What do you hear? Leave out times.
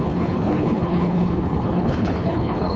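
Hiroshima Electric Railway 700-series streetcar running at a steady speed, heard from inside the cab: a steady hum from its traction motors and gears over the rumble of wheels on rail, with a few faint clacks.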